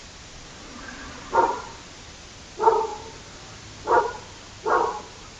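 Four short animal calls, about a second apart, over quiet room tone.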